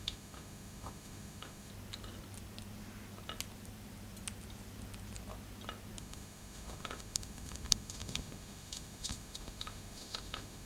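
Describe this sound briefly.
Pet parrots eating seed mix from a glass dish: scattered small clicks and ticks of beaks picking and cracking seed.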